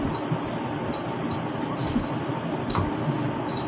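Scattered sharp clicks of a computer mouse and keyboard, about eight separate clicks at uneven intervals, over a faint steady hiss.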